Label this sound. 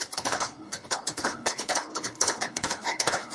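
angle grinder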